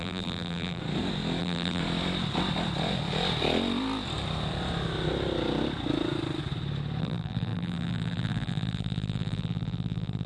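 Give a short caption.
Off-road motorcycle engine running and revving up and down as the bike is ridden.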